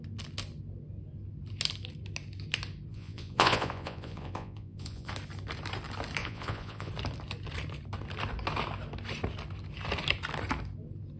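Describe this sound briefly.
Plastic stationery packaging crinkling as it is handled, after a few light clicks of pens knocking together.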